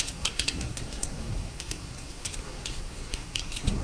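Computer keyboard being typed on: faint keystrokes in short quick runs with gaps between them.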